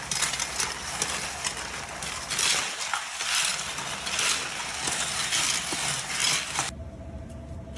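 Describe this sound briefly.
Steady machine hum with a faint whine.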